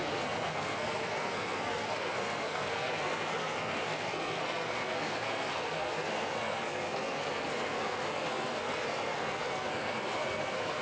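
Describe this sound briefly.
SAFO DNAA 140 log-rounding machine running empty after being switched on: a steady mechanical running noise from its motors, cutter head and feed-roller drives, even throughout.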